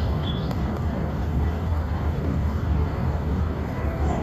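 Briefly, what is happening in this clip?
Outdoor ambience.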